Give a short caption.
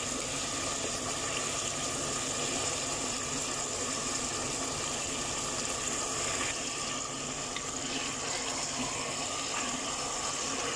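Mutton pieces sizzling in hot oil in a pressure cooker as they are fried with ginger-garlic paste and stirred.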